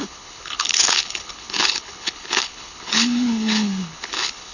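A Doritos tortilla chip bitten off with one loud crunch about a second in, then chewed with short crunches every half second or so. About three seconds in, a closed-mouth 'mmm' hum of about a second sounds over the chewing, sinking in pitch at its end.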